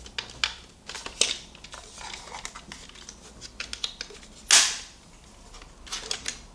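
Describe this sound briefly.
Hands handling FPV goggles and fitting a screw-on antenna.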